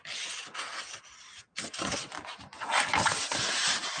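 Page of a large hardcover picture book being turned by hand: paper rustling and scraping, louder and denser in the second half.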